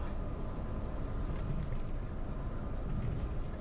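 Heavy truck cruising on the expressway, heard from inside the cab: a steady low drone of engine and road noise.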